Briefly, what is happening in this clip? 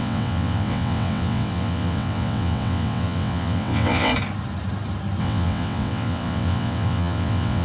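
Chicken adobo in coconut milk simmering in a stainless-steel pot on a gas burner: a steady bubbling hiss over a low hum, stirred now and then with a wooden spoon.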